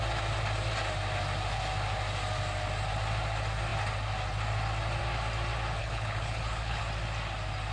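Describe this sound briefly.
Kubota L5018 tractor's diesel engine running steadily under load while pulling a disc plough through dry paddy soil. It fades as the tractor moves off.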